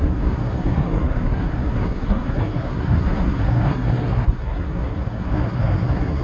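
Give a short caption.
Wind roaring over the microphone of a bike-mounted camera on a fast road-bike descent, with tyre rumble on asphalt.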